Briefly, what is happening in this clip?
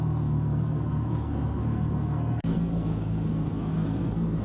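Jet ski engine running at speed with a steady hum, water spray and wind rushing past, heard from the rider's seat.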